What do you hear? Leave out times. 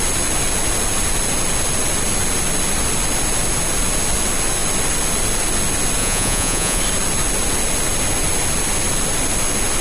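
Steady hiss with several faint constant high-pitched tones above it, unchanging throughout: background noise of an open recording microphone, with no distinct event.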